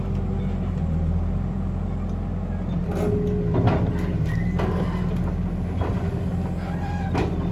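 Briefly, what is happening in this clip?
Old Caterpillar hydraulic excavator's diesel engine running steadily under load while it digs and lifts wet mud.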